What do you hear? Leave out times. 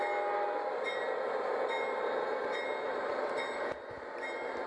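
O scale model trains running on the layout's track, a steady rumble of wheels and motors.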